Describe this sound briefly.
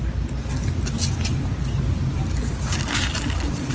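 Dried chopped chives shaken from a spice jar onto a pan of simmering cream sauce. Light clicks come first.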